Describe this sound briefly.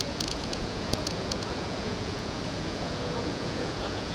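Railway station platform ambience.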